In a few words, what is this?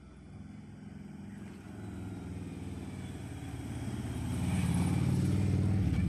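motorcycle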